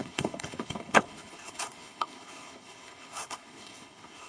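Axe being batoned into a notch in a fresh-cut wooden ladder rung: a quick run of sharp wooden knocks and cracks in the first second or so, the loudest just over a second in, then a few scattered ones as chips split away.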